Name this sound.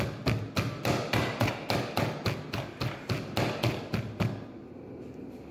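cooking pot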